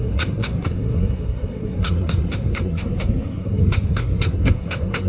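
Flintknapping on a coral spall: sharp stone-on-tool clicks, three near the start, then a quick run of about four or five clicks a second from about one and a half seconds in, as the edge of the point is worked.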